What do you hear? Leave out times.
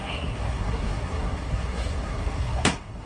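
A string of sharp metal taps, a small hammer knocking against the stuck, corroded float pin of an outboard carburetor.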